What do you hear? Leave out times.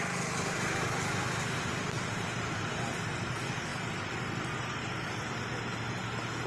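Steady low hum of motor traffic.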